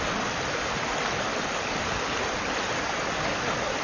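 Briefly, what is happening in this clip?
A steady rushing noise with no clear engine note and no separate knocks.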